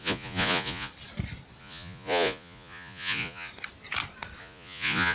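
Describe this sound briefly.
Irregular clicks, taps and crackles of a small child handling a hard plastic toy on a woven plastic-mesh cot, in several quick clusters with short quiet gaps between.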